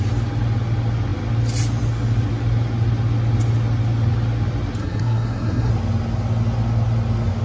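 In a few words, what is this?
spray can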